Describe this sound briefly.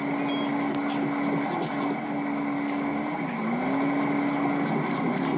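A car engine running at steady revs.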